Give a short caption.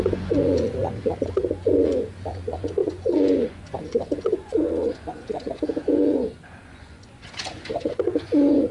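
Domestic pigeons cooing over and over in a quick, continuous run of coos.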